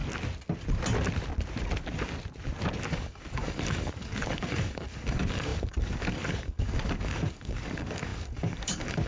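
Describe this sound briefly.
Jumping on a trampoline.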